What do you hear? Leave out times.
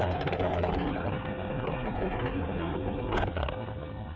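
Ride noise from a slowly moving vehicle, with wind rumbling on the microphone.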